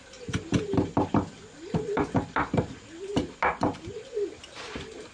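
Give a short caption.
A small wooden block knocking on freshly laid ceramic tiles in quick runs of sharp taps, bedding the tiles into the mortar on a cinder-block stove top. A bird repeats a short low call in the background between the taps.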